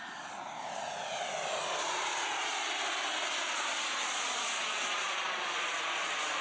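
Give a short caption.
Radio-controlled model jet flying a low pass and pulling up into a climb, its engine running with a steady rushing noise.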